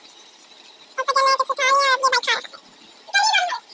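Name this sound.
child voice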